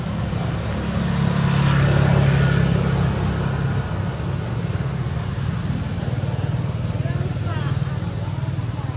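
A steady low motor-vehicle engine hum, swelling louder between about one and three seconds in, with a few brief high squeaks about seven and a half seconds in.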